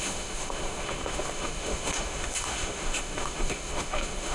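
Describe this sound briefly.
Close-miked eating of a soft sausage bread roll.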